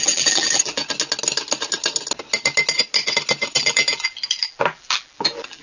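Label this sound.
teaspoon on glass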